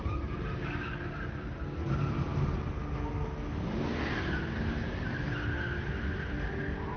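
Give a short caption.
Car tyres squealing over running engines several times, with a wavering pitch.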